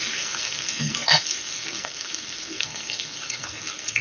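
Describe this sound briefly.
Thick tomato stew base frying in oil in a stainless steel pan, bubbling with small quiet pops.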